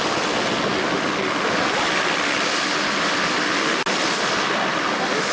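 Twin-engine turboprop plane taxiing, its engines giving a steady, loud, hissing roar.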